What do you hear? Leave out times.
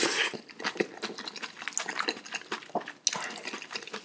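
Close-up wet chewing and mouth smacking of a spoonful of rice mixed in spicy beef small-intestine hot pot, full of small sticky clicks. It opens with a loud breathy slurp-like intake as the spoon goes into the mouth.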